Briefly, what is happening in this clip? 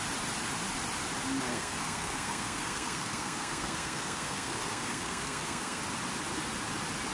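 Shallow river running fast over rocks and small rapids: a steady hiss of rushing water.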